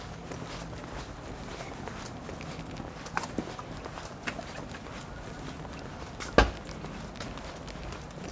Soundscapes > Urban
Walking down an empty street semi-fast. Featuring rustling of a winter coat, slight wind, distant voices and chatter and clicks.